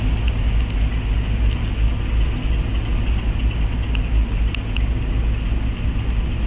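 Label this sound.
diesel locomotive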